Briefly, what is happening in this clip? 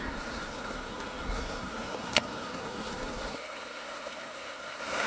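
Steady light gurgling of a topwater catfish lure being worked across the surface of a canal.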